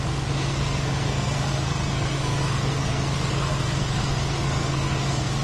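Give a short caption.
Helicopter in flight: a loud, steady drone of engine and rotors with a strong low hum.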